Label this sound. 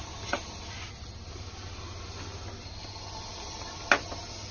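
plastic jar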